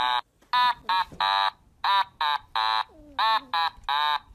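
Kittens mewing loudly over and over: about ten short, high mews, roughly two a second, each rising and falling in pitch.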